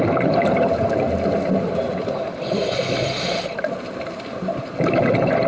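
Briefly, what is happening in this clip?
Scuba regulator breathing underwater: each inhale is a short high hiss through the regulator, each exhale a longer rush of bubbles, in a slow cycle repeated several times.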